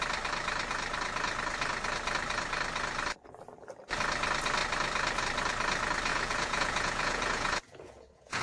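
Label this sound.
tractor engine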